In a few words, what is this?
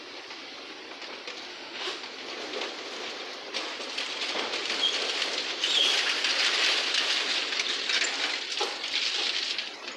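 demolition debris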